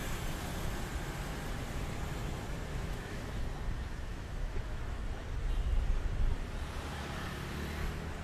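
Street traffic of motor scooters and cars running past, a steady low rumble that swells loudest about two-thirds of the way through.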